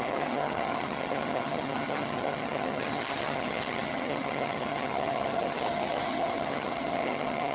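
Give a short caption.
Crossrail Class 345 electric multiple unit running between stations, heard from inside the carriage: a steady rumble of wheels on track with a steady whine, occasional clicks over rail joints, and a couple of brief hisses.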